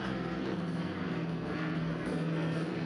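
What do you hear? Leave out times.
Twin-engine propeller aircraft flying overhead: a steady drone of its piston engines and propellers, the pitch wavering slightly as it banks.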